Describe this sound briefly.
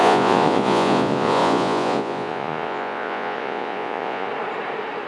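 Class 754 'Goggles' diesel locomotive hauling an express train approaches and passes.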